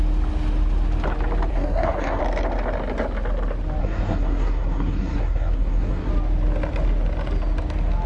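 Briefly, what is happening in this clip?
Passenger ferry's diesel engines running with a steady low rumble and a constant hum, its propellers churning the water as it manoeuvres at the pier, with wind on the microphone.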